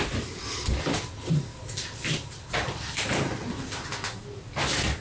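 Light, scattered knocks and clicks of kitchen things being handled and set down, a dozen or so in a few seconds, with a louder pair near the end.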